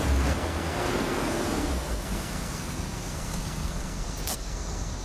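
Street traffic and car noise with a steady low rumble. A pitched hum shifts in the first two seconds, and there is a brief sharp sound about four and a half seconds in.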